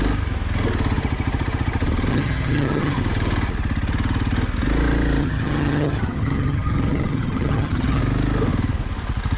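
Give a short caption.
Honda CRF300 Rally's single-cylinder engine pulling the bike up a rocky trail, its revs rising and falling over the rocks, with many short knocks and rattles.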